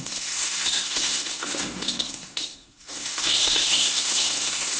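Tengkuyung snail shells clattering in a pan of sizzling spice paste as they are tipped in and stirred, in two long stretches with a short break about three seconds in.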